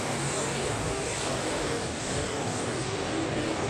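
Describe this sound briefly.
Topless dirt late model race cars running on the track, several engines blending into one steady, loud drone.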